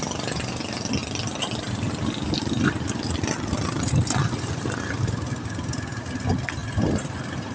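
Road traffic noise recorded from a moving bicycle: motor-vehicle engines running, with a steady rush of wind on the microphone.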